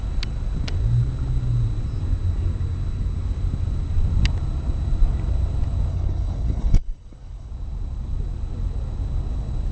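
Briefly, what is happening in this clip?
Downtown street ambience heard while walking, dominated by a steady low rumble with motor traffic.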